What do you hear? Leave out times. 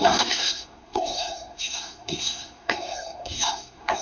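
A wooden spatula stirs sesame seeds being dry-toasted in a cast iron skillet.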